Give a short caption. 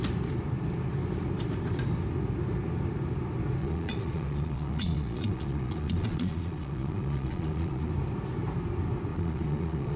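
Steady low rumble of shop background noise with a few scattered metal clinks as hub parts are handled.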